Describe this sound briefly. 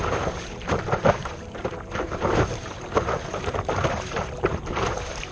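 Water sloshing and splashing against a stand-up paddleboard as it is paddled along, with irregular short splashes and knocks close to the microphone.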